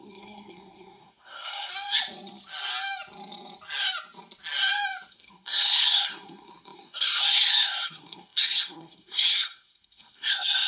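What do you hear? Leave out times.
Koalas calling during a chase.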